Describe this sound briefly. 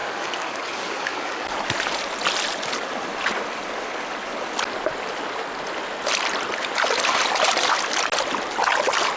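A shallow river running steadily over stones.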